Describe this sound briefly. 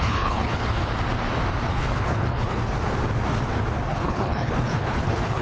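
Four-engine Douglas DC-8 freighter's jet engines at takeoff power, a loud steady roar as it rolls down the runway and lifts off.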